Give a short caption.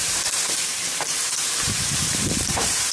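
Sliced onions sizzling in hot oil in a non-stick frying pan as they brown, with scattered crackles of spitting oil. A spatula scrapes and stirs through them a few times.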